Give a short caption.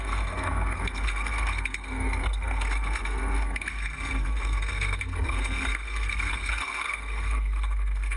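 Fiat Panda rally car flat out on gravel, heard from inside the cabin: engine and tyre noise with a strong low rumble and stones knocking against the underbody.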